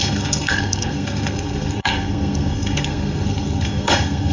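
Soaked rolled oats and their soaking water poured from a steel bowl into a mesh strainer: soft trickling and dripping as the water drains, with three short metallic clicks of bowl against strainer, the loudest near the end.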